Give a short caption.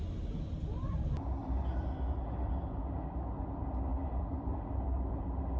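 Steady low rumble of a moving vehicle heard from inside its cabin.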